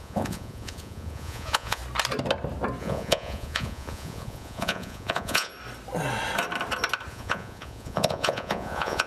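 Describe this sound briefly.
Irregular metal clinks and knocks, steady all the way through, as a cradle bushing lockout ring is worked by hand up over a Mustang's rear subframe bushing. A steady low hum runs beneath.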